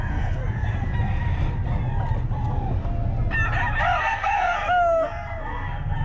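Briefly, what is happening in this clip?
Many gamecock roosters crowing and clucking all around, their crows overlapping.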